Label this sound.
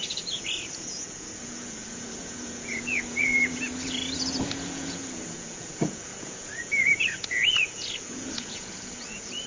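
bird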